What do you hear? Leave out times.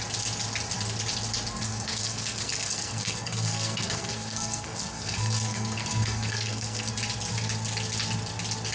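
Steady rain falling: a dense hiss of pattering drops over a low, steady hum.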